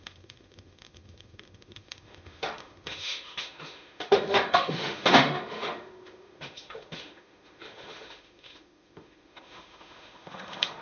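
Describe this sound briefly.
Water poured from a bowl into a large aluminium cooking pot.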